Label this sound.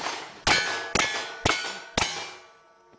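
gunshot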